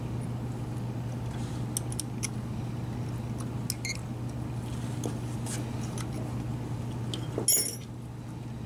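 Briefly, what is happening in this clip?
Steel hand tools clicking against a broken bolt in a motorcycle engine case.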